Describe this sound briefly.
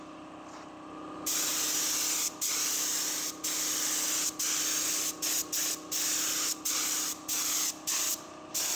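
Compressed-air gravity-feed spray gun hissing as it sprays paint. The trigger is let off for a moment many times.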